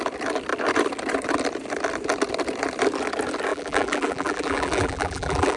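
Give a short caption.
Plastic toy sports motorbike pushed by hand over rough concrete, its plastic wheels rolling with a steady rattling, clicking noise.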